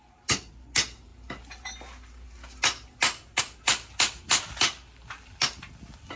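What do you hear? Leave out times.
Hand hammer striking a red-hot steel bar on an anvil while a crowbar is forged.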